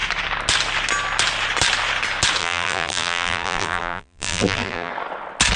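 Angstadt Arms MDP-9 9mm roller-delayed carbine, suppressed with a Dead Air Primal, firing light 70-grain frangible rounds that are supersonic, so each shot keeps a sharp crack; it "didn't sound so great". First comes about six shots at a steady, unhurried pace, then a few more, then a quicker string near the end fired from inside a car, each shot followed by a short ring.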